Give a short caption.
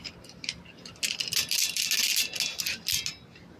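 1949 Hiatt 104 Darby handcuffs being handled, their cuffs and chain links clinking and rattling.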